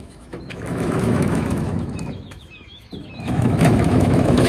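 Caster wheels of dollies rolling over asphalt under a small aluminum rowboat as it is pushed and swung round, a rough rumble in two pushes with a short pause about two and a half seconds in. A bird chirps a few times during the pause.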